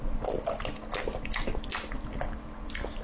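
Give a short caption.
Close-miked biting and chewing of braised pig's trotters: irregular wet mouth sounds.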